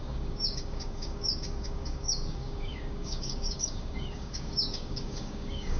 Birds are singing in the street. There is a construction site not far from the place, and the sound signals made by trucks can be heard.